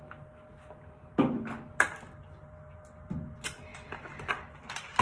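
Plastic supplement bottles being handled, swapped and set down: a handful of short knocks and clicks, the loudest near the end.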